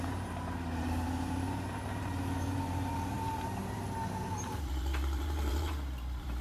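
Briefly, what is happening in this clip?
Caterpillar D6R XL bulldozer's diesel engine working as the dozer pushes brush and felled trees, its revs rising and falling several times.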